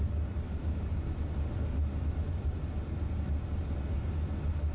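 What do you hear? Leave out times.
Road and tyre noise inside the cabin of a Waymo Jaguar I-PACE, an electric car, driving along a city road.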